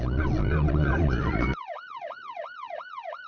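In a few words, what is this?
police siren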